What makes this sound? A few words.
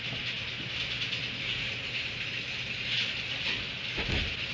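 outdoor ambience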